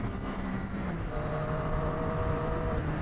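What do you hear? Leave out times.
Triumph Street Triple RS's 765 cc inline-three running through a brand-new Arrow exhaust, accelerating up through the gears. The engine note climbs, drops sharply at each of several upshifts, and holds steady at cruising revs between pulls.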